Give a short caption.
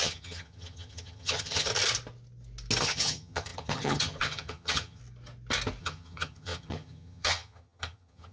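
Plastic parts of a disassembled Canon Pixma MG5520 printer being worked loose by hand: irregular clicks, snaps and rattles of hard plastic against plastic.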